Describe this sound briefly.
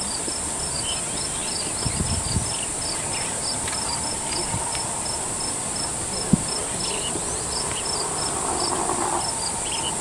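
Insects in the bush.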